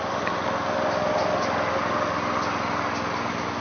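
Steady background noise that swells gently in the middle, with a few faint ticks.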